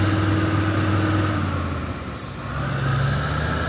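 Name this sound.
truck engine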